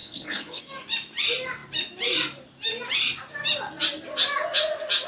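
Caged long-tailed shrike (cendet) singing in full voice: a rapid, unbroken run of varied short chirps, whistled notes that rise and fall, and sharp high calls.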